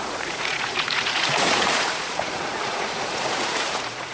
the beach in Corniglia is made of round stones in an average size of a tennis ball. all stones are smoothly shaped by the waves. grainy sound of pebbles rolling in the waves.
Vernazza, La Spezia, Italy, 6 September 2014